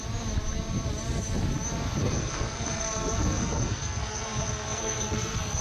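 Strong wind buffeting the microphone in gusts, with a steady whine of several held tones running underneath.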